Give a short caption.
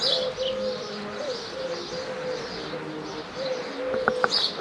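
Doves cooing over and over in low, soft phrases.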